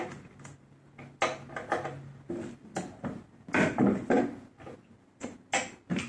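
A slug mold being worked by hand: an irregular string of clicks and knocks, the loudest about three and a half seconds in.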